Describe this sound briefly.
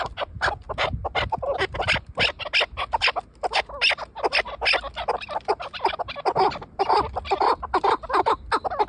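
Chukar partridges calling.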